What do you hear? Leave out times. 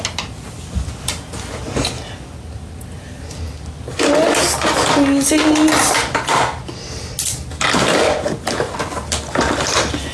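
Irregular sharp clicks and light clatter of small things being handled.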